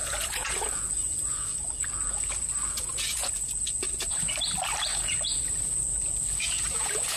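Water splashing and sloshing as a person wades through shallow, muddy floodwater. A bird gives a few short, high chirps around the middle.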